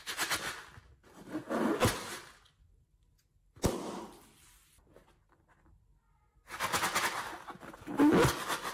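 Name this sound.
slime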